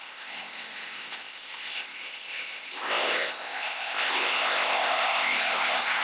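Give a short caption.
Rally car engines revving hard, the pitch climbing and dropping again and again with gear changes as the cars brake for corners and accelerate away.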